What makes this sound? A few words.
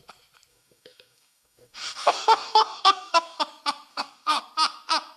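laughter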